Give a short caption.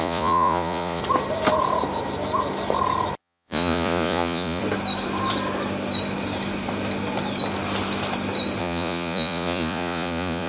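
Wild birds calling in the open.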